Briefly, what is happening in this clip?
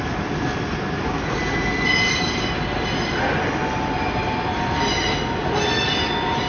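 Freight cars of a Norfolk Southern train rolling past, steel wheels squealing on the rails in several steady high tones over the constant rumble of the cars.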